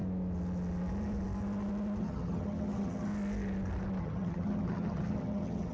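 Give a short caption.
Drift car's engine heard from inside the cabin, loud and held at high revs, its pitch nearly level with small rises and dips as the throttle is worked.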